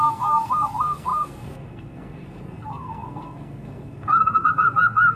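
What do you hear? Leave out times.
Zebra dove (perkutut) cooing.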